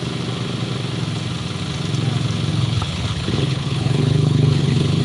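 Small motorcycle engine running as the bike rides slowly closer over the mud, getting louder about halfway through, over the steady running of queued vehicles' engines.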